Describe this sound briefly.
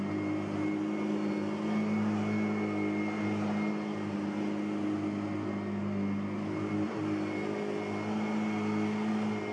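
Kirby Avalir 2 (G10D) upright vacuum cleaner running on carpet: a steady motor-and-fan drone with a thin high whine over it, its pitch dipping slightly now and then as it is pushed across the pile.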